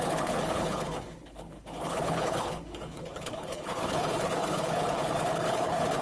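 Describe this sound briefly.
Bernina domestic sewing machine with its stitch regulator, free-motion quilting.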